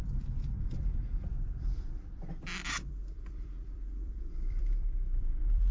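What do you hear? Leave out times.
Steady low rumble of a Skoda Octavia II's 1.6-litre four-cylinder petrol engine and tyre noise, heard from inside the cabin while driving at town speed.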